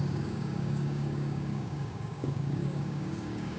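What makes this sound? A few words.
motorcycle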